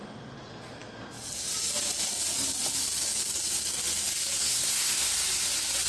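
Finely chopped coriander leaves hitting hot oil in an aluminium kadai and sizzling loudly as they are stirred with a spatula, the first stage of sautéing them for coriander rice. The sizzle starts about a second in, after a quieter moment, and cuts off suddenly near the end.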